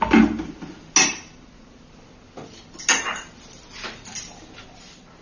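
Metal spoon scraping and knocking against the inside of a steel mixer-grinder jar while loosening ground sago powder, a run of clinks with the sharpest about a second in. A few lighter clinks follow as the spoon is set down.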